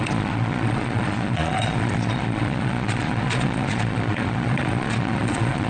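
Light clicks and taps of a spatula and a metal palette knife against a metal baking tray as cream is spread over a sponge sheet, with a cluster about one and a half seconds in and several more later. A steady low hum runs underneath.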